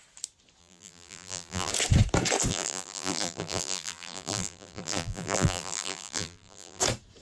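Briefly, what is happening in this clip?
Hands stretching, pulling apart and squeezing glossy slime: sticky clicking, crackling and popping that comes in irregular spells with brief pauses.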